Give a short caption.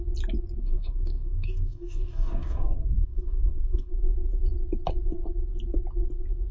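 Close-miked wet chewing and mouth clicks of someone eating creamy spaghetti carbonara, over the steady hum of an electric fan.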